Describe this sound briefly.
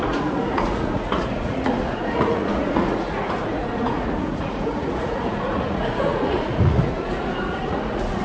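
Busy underground station passage: many people's footsteps clicking on a tiled floor, with background voices of passersby, in a reverberant hall.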